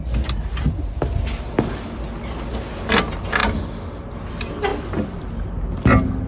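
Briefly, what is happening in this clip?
Scattered clicks and knocks of a mini excavator's cab door and metal access panel being handled as someone climbs out and opens the side panel.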